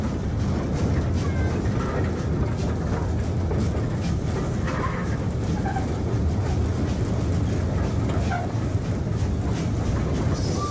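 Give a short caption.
Wood-fired steam locomotive running, heard from its tender as a steady rumble and rattle.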